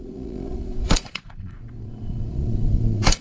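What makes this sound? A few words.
pistol-caliber carbine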